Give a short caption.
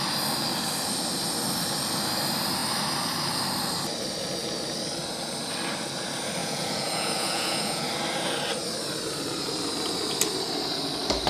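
Handheld gas blowtorch flame running with a steady rushing hiss as it heats a knife blade on glowing charcoal, bringing the steel to heat for blackening in oil.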